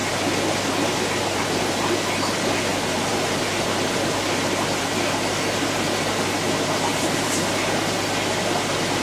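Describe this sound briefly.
Steady hum of an aquarium air pump, with an even hiss of air bubbling through an air-driven moving bed filter in the tank.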